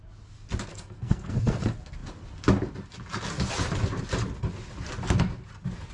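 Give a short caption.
Cardboard boxes being handled inside an enclosed plywood trailer: a few sharp, hollow knocks as boxes are shifted and set down.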